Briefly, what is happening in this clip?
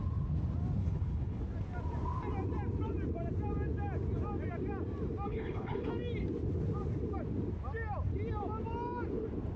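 Wind buffeting the microphone, a loud steady rumble.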